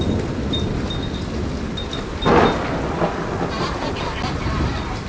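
Thunder rumbling low and steady in a tropical thunderstorm, with a sudden louder burst about halfway through.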